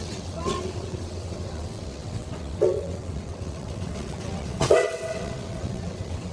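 A 22-65 Keck-Gonnerman steam traction engine working under load on a dynamometer, giving a steady low rumble from its exhaust and running gear. Two short steam-whistle toots sound about two and a half seconds in and again, louder, about five seconds in.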